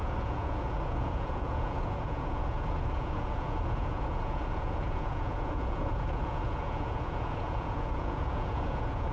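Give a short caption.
Steady road noise of a car driving on a highway: a constant rumble of tyres and engine. There is a single brief click late on.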